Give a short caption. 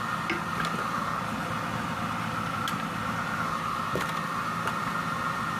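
A steady whirring hum throughout, with a few sharp light clicks and knocks as food is mixed by hand and with a wooden spoon in a stainless steel pot.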